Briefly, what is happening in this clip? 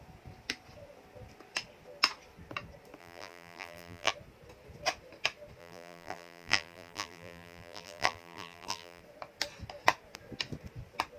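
Metal spoons clinking and scraping against ceramic bowls as thick chocolate rice porridge is stirred and eaten.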